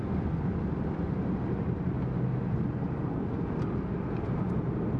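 Ford Mustang (SN95) driving at about 60 mph, heard from inside the cabin: a steady low engine drone mixed with road and tyre noise.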